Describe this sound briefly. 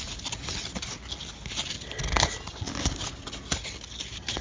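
Baseball trading cards being thumbed through by hand, the glossy card stock sliding and rubbing against the stack with faint scrapes and irregular small clicks.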